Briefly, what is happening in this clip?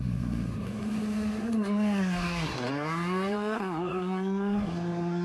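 Rally car engine heard from on board, revving up and down in quick gear changes.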